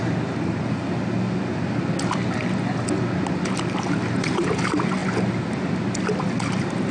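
Small splashes and drips of pool water as a toddler's hand dabbles and slaps at the surface, with a few sharp little splashes around the middle, over a steady low hum.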